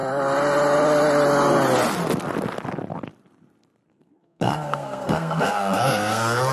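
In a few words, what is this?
motorcycle engine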